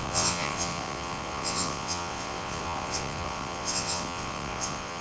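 Several faint computer mouse clicks, irregularly spaced, over near-silent room tone.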